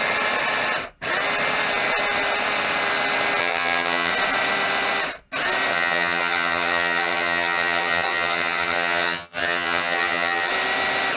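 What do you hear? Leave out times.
Electric mini food chopper running in pulses: one brief burst.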